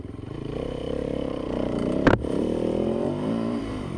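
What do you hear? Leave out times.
Yamaha YZ dirt bike engine being ridden.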